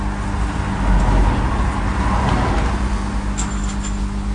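Handling noise from fitting the main bearing caps and thrust washers onto an A-series 1098cc engine block: rustling and light metal contact, loudest from about one to two and a half seconds in, with a light metallic clink about three and a half seconds in. A steady low hum runs underneath.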